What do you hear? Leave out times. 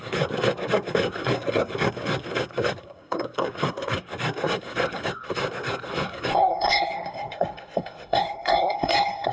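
Food-prep sounds: light clicks and knocks of handling vegetables.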